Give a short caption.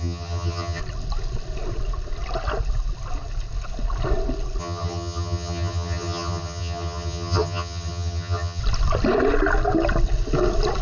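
Underwater water noise around the camera.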